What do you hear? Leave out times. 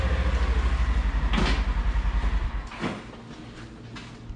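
Polaris Ranger Highlifter UTV engine idling with an even, fast pulse.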